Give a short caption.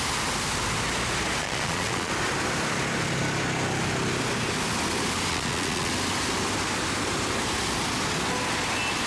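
Cars driving through deep floodwater on a street, their tyres churning and spraying water with a steady rush of splashing, the engines running underneath.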